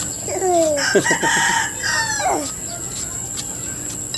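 A rooster crowing once: a single call of about two seconds that falls in pitch at the end.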